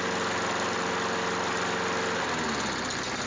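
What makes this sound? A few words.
lawn mower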